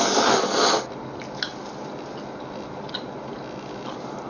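A loud slurp of Tenkaippin ramen noodles lasting about a second, then chewing with a few small wet clicks.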